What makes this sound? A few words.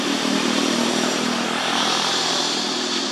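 engine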